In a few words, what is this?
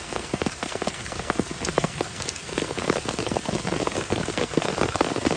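rain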